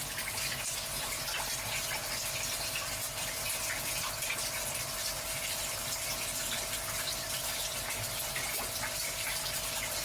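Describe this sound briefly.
Water from the koi tank's filter return pouring steadily onto the tank's surface, splashing, with small scattered drips and plops. Under it runs a steady hum with one constant tone.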